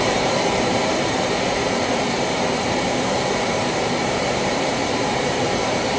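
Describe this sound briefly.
Pink noise test signal played through a line-array loudspeaker.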